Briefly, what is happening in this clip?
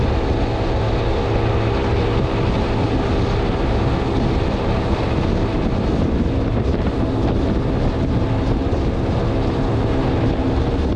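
Twin Evinrude 150 two-stroke outboards running at speed, a steady engine drone under wind on the microphone and the rush of the wake.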